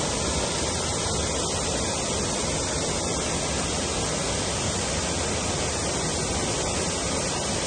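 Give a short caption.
A low waterfall pouring over a rock ledge on a forest river.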